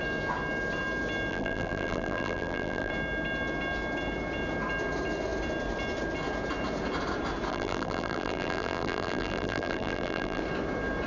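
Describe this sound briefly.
Empty bulkhead flatcars of a freight train rolling past close by: a steady rumble of steel wheels on rail with clicks over the rail joints. A steady high ringing tone sits over it.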